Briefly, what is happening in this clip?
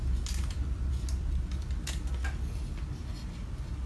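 Scattered clicks and clacks of plastic and metal parts of a laser printer fuser assembly being handled and taken apart by hand, at uneven intervals over a low steady hum.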